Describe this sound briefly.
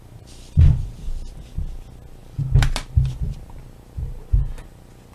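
Trading cards and a hard plastic card holder being handled and set down on a tabletop: a few dull thumps and taps.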